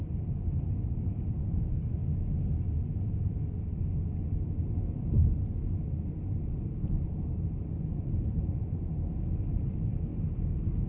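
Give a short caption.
Steady low rumble of a car's road and engine noise heard from inside the cabin while driving at speed on an expressway, with a few short bumps.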